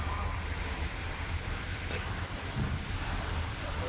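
Homemade spring rolling machine running: a steady mechanical drone with a low hum from its electric drive motor turning the threaded winding rod.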